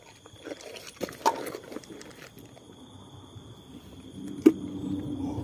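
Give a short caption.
Steady high chirping of night insects, with rustling and scattered clicks and knocks as hands handle plastic bottles and fishing gear on the ground.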